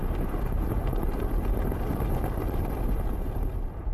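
Sound-designed storm effect: a steady, dense wind-like rush with a deep low rumble. It stands for the fierce winds and falling iron rain of a hot Jupiter.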